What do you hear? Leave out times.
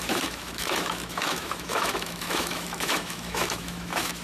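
Footsteps on a woven bamboo footbridge.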